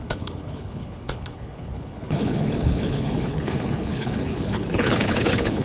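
Passenger train ride noise: a few sharp clicks in pairs, then a louder steady rushing rumble that starts abruptly about two seconds in and cuts off near the end.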